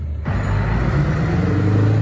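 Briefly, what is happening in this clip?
Heavy semi-truck diesel engines pulling away and passing close by one after another, each rising and falling in a low swell of engine noise.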